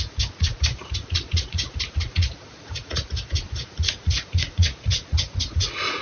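Quick, even dabbing taps of an ink sponge dauber on cardstock, about five a second, as ink is pounced onto the paper. A soft breath near the end.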